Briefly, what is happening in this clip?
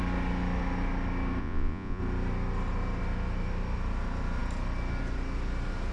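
Loud, steady running noise of a moving diesel-hauled passenger train heard inside the car.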